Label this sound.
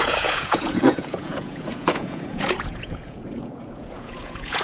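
kayak fishing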